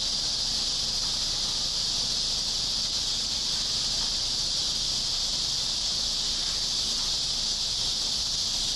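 A steady, high-pitched chorus of insects, droning on without a break, with a single sharp click near the end.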